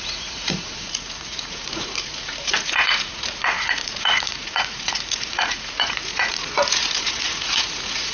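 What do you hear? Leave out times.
Chicken and sliced onion sizzling in oil in a frying pan while being stir-fried, the wooden spatula clicking and scraping against the pan many times.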